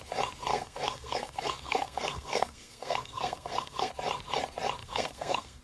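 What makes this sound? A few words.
waterstone honing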